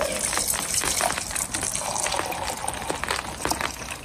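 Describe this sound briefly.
Small wood kindling fire crackling in a steel stove, with irregular sharp snaps, and light clinks of metal cookware being handled.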